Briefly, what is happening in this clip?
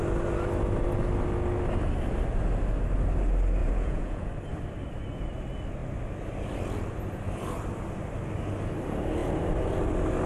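Scooter engine pulling steadily as the bike speeds up in traffic.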